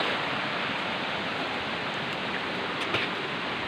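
Steady rushing of a rocky mountain stream flowing over stones, with a couple of faint clicks about three seconds in.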